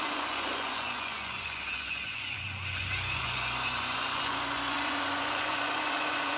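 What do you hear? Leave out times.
Electric drill spinning a polishing wheel against an aluminium scooter deck: a steady motor whine over a rubbing hiss.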